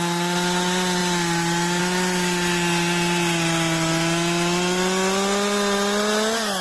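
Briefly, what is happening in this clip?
Stihl MS 361 two-stroke chainsaw cutting through a thick tree trunk near full throttle, the engine note wavering as the chain loads in the wood.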